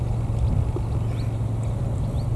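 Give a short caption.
A steady low hum, with a few faint, short, high bird chirps.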